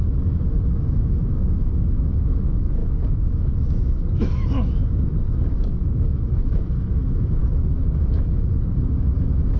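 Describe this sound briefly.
Steady low rumble of a moving car, engine and road noise heard from inside the cabin.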